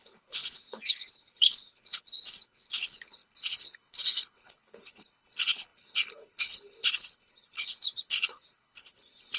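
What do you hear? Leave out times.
Myna nestlings begging for food with short, high-pitched chirps while the adult feeds them. A few separate rising calls come first.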